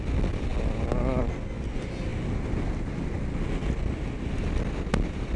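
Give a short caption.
Wind buffeting the camera microphone on a moving motorcycle at about 60 km/h, a loud, steady low rush over the engine and road noise.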